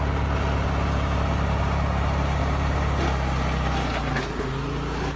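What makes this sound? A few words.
stump grinder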